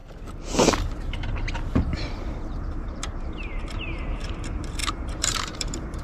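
Fishing reel and rod being worked with the line under strain: irregular sharp clicks and rattles, two brief hissy rushes, and a few short falling squeaks over a low steady rumble.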